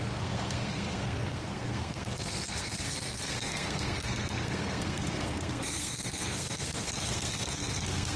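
Ponganalu (kuzhi paniyaram) batter sizzling in hot oil as it is spooned into the cups of a paniyaram pan. The sizzle gets louder in two steps, about two and a half and five and a half seconds in, as more cups are filled.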